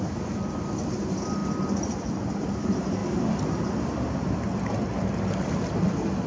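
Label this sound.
ambient noise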